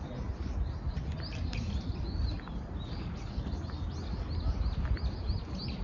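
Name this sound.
bird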